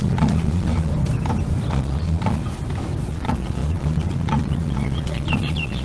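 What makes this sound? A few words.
footsteps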